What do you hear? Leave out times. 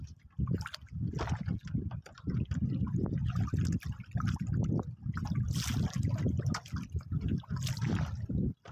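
Water sloshing and trickling around a small wooden boat as a wet fishing longline is hauled up by hand, with uneven gusts of wind on the microphone.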